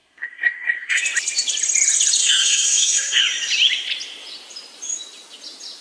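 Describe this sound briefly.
Many birds chirping and calling.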